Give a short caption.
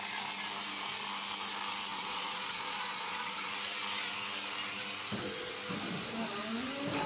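Angle grinder with a hoof-trimming disc running against a cow's hoof: a steady high motor whine over a continuous grinding hiss.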